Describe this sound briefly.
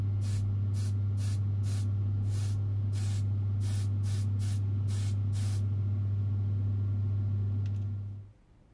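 Spray-painting a small plastic model part.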